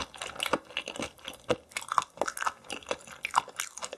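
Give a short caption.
Close-miked chewing and crunching of steamed yellow stingray, the soft cartilage of the wing giving many quick crisp crunches between the teeth.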